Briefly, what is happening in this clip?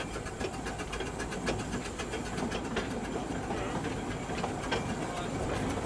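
Narrow-gauge Hunslet steam locomotive Trankgil working a train, its exhaust and running gear making a loud, steady noise.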